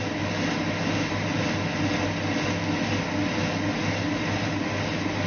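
Hafco TM-26120G lathe running steadily, turning a large hydraulic cylinder rod while the tool takes a cut to machine off its damaged threads.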